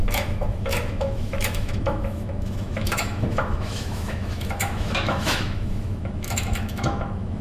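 Hydraulic shop press being worked to press a crankshaft piece into place: irregular sharp metallic clicks and knocks, about two a second, from the press and the steel drift bearing on the work.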